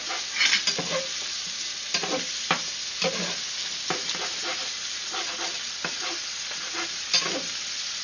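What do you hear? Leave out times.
Eggs sizzling in a frying pan as they are scrambled with a metal fork, the fork clicking and scraping against the pan in irregular strokes.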